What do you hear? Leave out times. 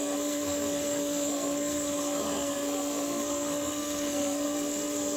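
Vitamix blender switched on and turned up.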